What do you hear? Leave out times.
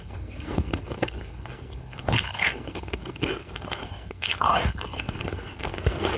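Blended ice being crunched and chewed close to the microphone: a steady run of crisp, irregular crunches.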